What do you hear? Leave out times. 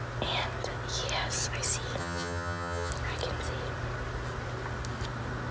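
Soft whispering in a few short phrases, with a couple of light clicks, over a steady low hum.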